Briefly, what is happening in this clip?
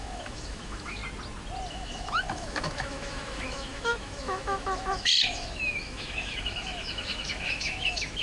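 Several birds calling and chirping.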